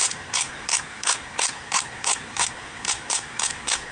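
Shengshou Mr. M magnetic 3x3 speedcube being turned layer by layer: a steady run of sharp plastic clacks, about three a second, as the magnets snap each turn into place. The cube is pretty noisy.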